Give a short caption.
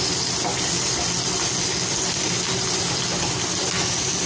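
Canned tuna, onions and garlic sizzling in oil in a frying pan over a high gas flame while being stirred with a spatula.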